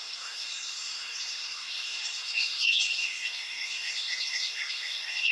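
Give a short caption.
Forest ambience of small songbirds chirping and calling over and over.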